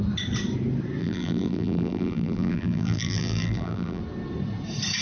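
Three brief metallic clinks and scrapes of small tools and parts on a workbench during soldering work, the last the loudest, over a steady low background rumble.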